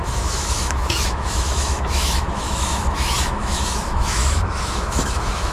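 Repeated rubbing strokes, about two a second, over a steady low rumble.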